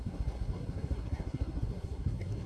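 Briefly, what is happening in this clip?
Vehicle riding along a gravel road: a steady low rumble of engine and tyres with many small rattles and knocks, and short high chirps now and then.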